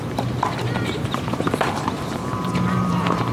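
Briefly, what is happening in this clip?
Tennis rally.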